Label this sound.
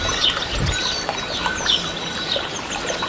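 gosling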